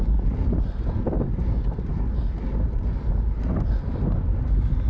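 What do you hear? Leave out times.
Wind buffeting the microphone of a fast-moving camera: a loud, gusting low rumble with irregular thumps.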